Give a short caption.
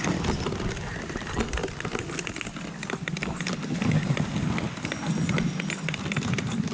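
A husky-drawn dog sled running over a snowy trail: a steady hiss and crunch of the runners, with many irregular clicks and knocks from the moving sled and the dogs' feet. A low rumble of wind on the microphone runs underneath.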